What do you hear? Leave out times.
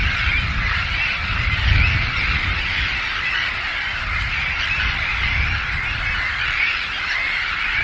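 A large flock of waterbirds calling without pause, many overlapping calls in a dense chatter.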